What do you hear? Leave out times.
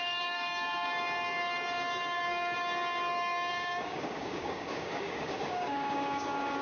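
Indian Railways WAP-4 electric locomotive's horn sounding three long blasts.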